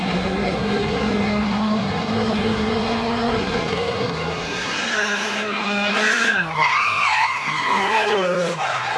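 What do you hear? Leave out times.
Inside the cabin, the Nissan 200SX S13's swapped R35 GT-R twin-turbo V6 runs with a slowly rising pitch.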